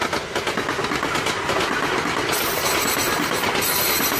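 A train passing on rails, its wheels sending out a rapid, irregular run of sharp clicks over a rushing noise that grows louder.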